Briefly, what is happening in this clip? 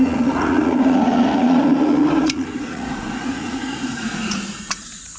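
High-pressure drain jetter running: a rough rushing noise with a wavering low hum.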